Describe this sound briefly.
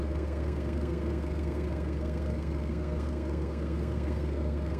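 Bus cabin: a steady low hum from the bus while it stands.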